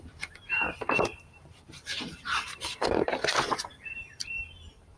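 A paper picture book being handled, its pages rustling in several bursts, with a few short bird chirps about a second in and again near the end.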